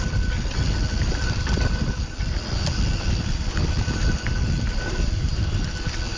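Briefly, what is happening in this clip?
Mountain bike riding fast down a dirt singletrack: heavy wind rumble on the microphone, with the rattle of the bike and its tyres over the dirt.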